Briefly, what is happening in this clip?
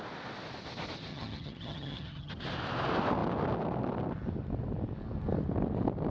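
Airflow rushing and buffeting over an action camera's microphone mounted on a hang glider wing in flight.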